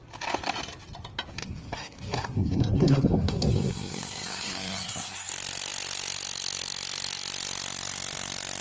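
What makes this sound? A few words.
demolition hammer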